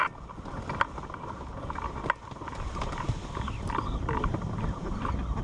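Hot air balloon basket pushing down through the branches of a desert tree: twigs scraping and rustling against the basket, with scattered sharp snaps and cracks.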